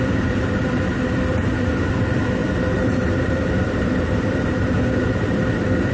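Steady mechanical hum with several constant tones over an even drone, at the same level throughout, like factory machinery running.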